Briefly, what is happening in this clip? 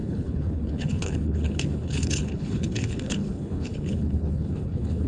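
Pliers clicking and scraping against a lure's hook in a barracuda's mouth as it is worked loose.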